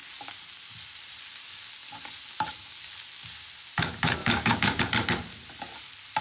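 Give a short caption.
Chopped onions sizzling in oil in a Tefal granite-coated frying pan, stirred with a steel spatula that scrapes and clicks against the pan.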